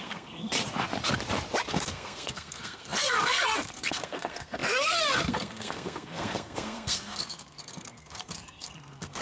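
Canvas roof tent being handled, with scattered rustles and knocks. Two zips are pulled open, each a quick rising-then-falling zip sound, about three and four and a half seconds in.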